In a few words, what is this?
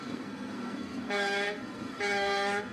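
boat horn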